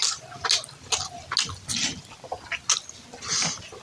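A person eating rice and curry by hand: irregular wet chewing smacks and clicks.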